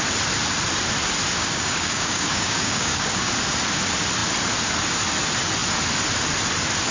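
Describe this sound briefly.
Steady rushing of a stream, with a bright hiss on top.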